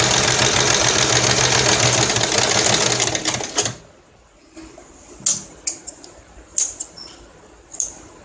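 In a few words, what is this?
sewing machine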